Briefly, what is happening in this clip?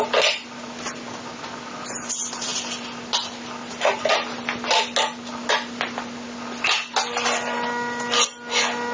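Baileigh BB-4816M electromagnetic sheet metal brake in repeated use: a busy run of metallic clanks, clicks and rattles from the sheet and the bending leaf. Under it is a steady electrical hum from the clamping magnet, which cuts off and comes back several times as the clamp is released and re-energised between bends.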